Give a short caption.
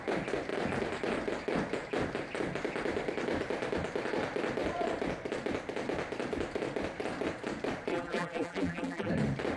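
Two skipping ropes whipping round in speed double-unders, their rapid, continuous taps and slaps on the gym floor mixed with the jumpers' landings.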